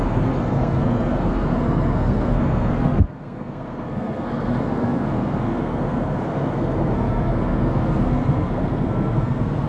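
Steady road and wind noise of a car driving slowly, heard from inside with the window open. It breaks off abruptly with a knock about three seconds in, then builds back up.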